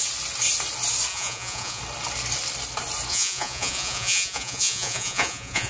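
Metal spoon stirring a thin sauce in a stainless steel pan, scraping and clicking against the pan several times in the second half, over the steady hiss of the sauce coming to the boil.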